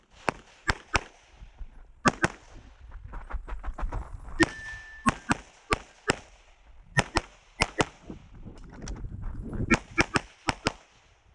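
Rapid handgun shots fired in pairs and quick strings, about twenty in all, with short pauses while the shooter moves between target positions. Twice a shot is followed by a brief steel target ringing.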